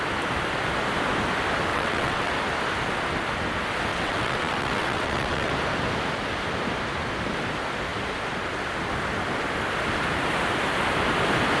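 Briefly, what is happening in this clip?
Gentle sea surf: small waves breaking some way offshore across wide sand flats at very low tide.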